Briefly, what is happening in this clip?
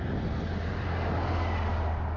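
Wind buffeting the microphone of a moving bicycle.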